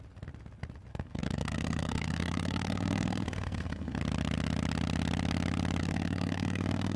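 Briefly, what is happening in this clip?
Harley-Davidson Forty-Eight's 1200 cc V-twin through loud Vance & Hines exhausts.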